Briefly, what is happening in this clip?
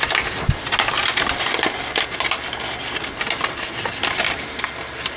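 Gold foil origami paper crinkling and crackling as fingers crease and shape the folds of a paper star: a steady run of dense, crisp crackles and small snaps.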